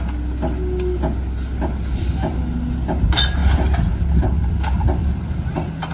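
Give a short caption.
Mack MR garbage truck's diesel engine running with a rapid clatter, revving up for two long stretches while the Heil Powertrak rear loader's hydraulic packer cycles.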